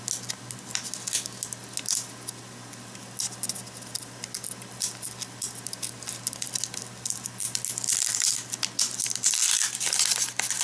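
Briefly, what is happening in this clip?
A foil Pokémon booster pack wrapper crinkling and tearing as it is opened by hand.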